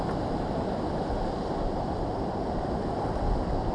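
Fast, choppy river current rushing steadily, with wind noise on the microphone.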